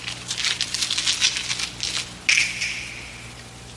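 Light scattered crackling and ticking, then a single sharp knock about two and a half seconds in with a short ringing tail, over a faint low hum.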